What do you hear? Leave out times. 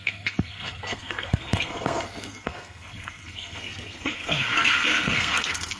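Water buffalo yard sounds: soft clicks.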